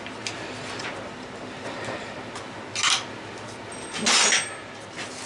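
Metal housing of a garbage disposal scraping and clinking as it is worked loose and lifted apart. There are a few light clicks, then two short scrapes a little over a second apart, the second louder.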